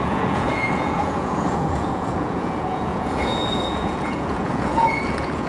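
A tram running past, its steel wheels squealing faintly on the rails over steady street noise.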